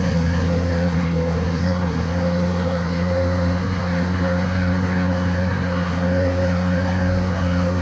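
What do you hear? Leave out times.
Caterpillar 340D2 L hydraulic excavator's diesel engine running steadily as it digs coal, with a steady whine over the engine drone. A few faint knocks come through.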